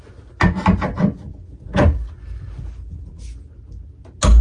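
Metal hand tools clicking and knocking as a torque wrench and a barrel nut wrench are handled and fitted onto an AR-10 barrel nut: a few sharp clicks early on, one more near two seconds, and a heavy knock near the end.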